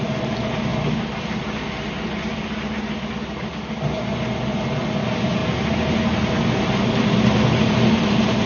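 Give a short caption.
Toshiba AW-J800A-PH top-load washing machine in its fast spin cycle.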